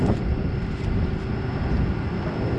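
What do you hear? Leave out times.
Combine harvester running with a steady machine drone.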